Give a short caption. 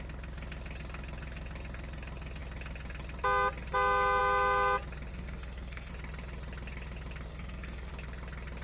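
A vehicle engine running steadily at an even speed.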